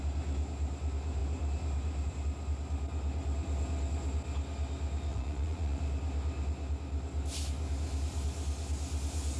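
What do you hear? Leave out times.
Soo Line diesel-electric locomotives rumbling steadily as they approach slowly at the head of a freight train.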